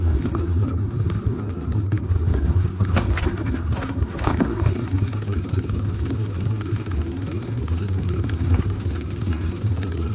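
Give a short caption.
Wind buffeting the microphone on a moving bicycle, a loud steady low rumble.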